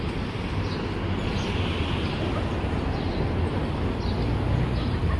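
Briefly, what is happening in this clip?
Outdoor ambience: a steady low rumble and hiss.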